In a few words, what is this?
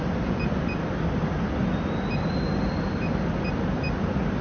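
sewing machine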